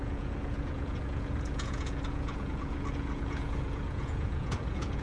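Small fishing boat's engine running steadily, a low rumble with a constant hum, with a few sharp clicks from deck gear.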